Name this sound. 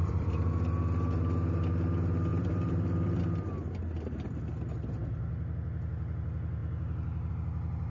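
tank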